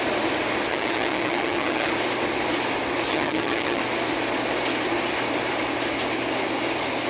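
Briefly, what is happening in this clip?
Model train running on the layout's track: a steady rolling noise of its wheels and motor, with a faint steady low hum underneath.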